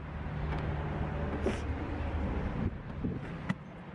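A car engine running close by, a steady low hum under a noisy haze, with a few sharp clicks, the sharpest near the end.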